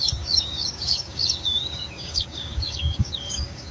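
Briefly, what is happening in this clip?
Small birds chirping continuously in a dense, irregular chatter.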